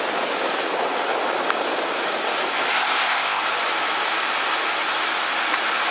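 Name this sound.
tram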